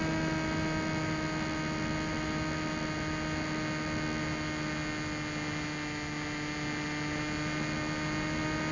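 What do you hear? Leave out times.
Electric motor and propeller of a Tek Sumo foam flying wing, heard from its onboard camera, whining steadily in flight over a rush of air.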